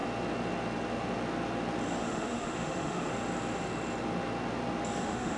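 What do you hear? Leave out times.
Watchmaker's lathe running steadily with a small grinding wheel on its spindle, grinding the top of a worn brass clock-hammer tail flat.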